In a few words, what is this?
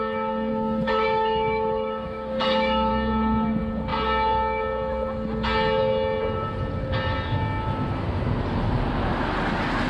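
church bell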